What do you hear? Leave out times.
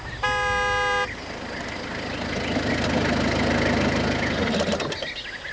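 Small red post van driving up and slowing to a stop, its engine running steadily.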